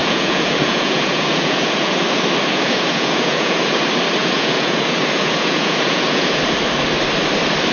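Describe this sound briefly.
Water pouring over a low-head river dam: a steady, even rush of falling water.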